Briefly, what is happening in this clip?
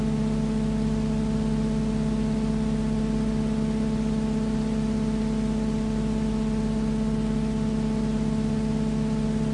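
A steady, unchanging hum made of several fixed tones, the strongest a deep drone, with a light hiss over it.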